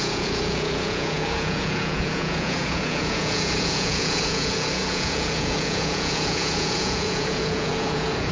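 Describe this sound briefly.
Go-kart engine running steadily, an even motor drone with no sharp revving.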